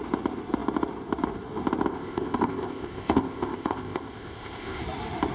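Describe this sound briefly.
Fireworks going off in a rapid, continuous string of bangs and crackles.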